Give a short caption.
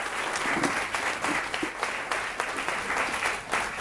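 Audience applauding, many hands clapping without a break.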